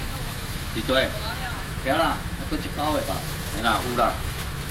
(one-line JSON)
{"title": "Zhongzheng Rd., Xuejia Dist., Tainan City - Traditional market block", "date": "2019-05-15 08:32:00", "description": "In the market block, Fishmonger, Traditional market block, Traffic sound", "latitude": "23.23", "longitude": "120.18", "altitude": "7", "timezone": "Asia/Taipei"}